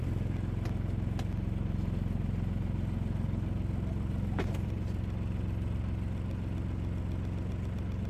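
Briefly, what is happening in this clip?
A Westerly Fulmar sailing yacht's inboard engine running at low revs while coming alongside a pontoon.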